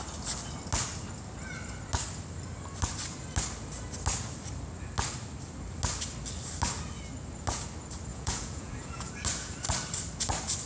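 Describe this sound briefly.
A basketball bouncing on a hard outdoor court.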